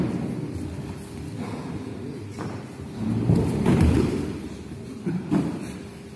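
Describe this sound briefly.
Grapplers scuffling on judo mats in a large hall, with a few dull thuds and knocks of bodies against the mats.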